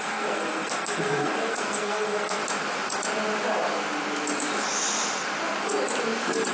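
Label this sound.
clicks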